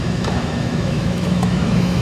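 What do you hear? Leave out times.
Steady low hum of a large indoor practice hall.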